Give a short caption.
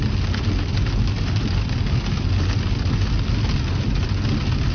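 A car driving in the rain: a steady low rumble of the car on the road, with an even hiss of rain and wet road over it.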